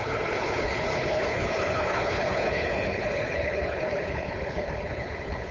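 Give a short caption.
The Ghan passenger train passing close by.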